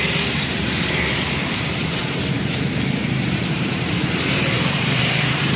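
Steady street traffic, motorbikes and cars passing close by. Near the end a motorcycle engine draws nearer and grows louder.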